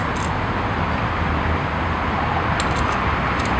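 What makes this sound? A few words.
wire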